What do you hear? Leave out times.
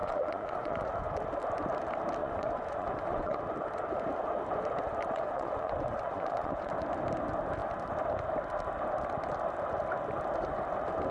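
Muffled underwater noise picked up by a camera below the surface.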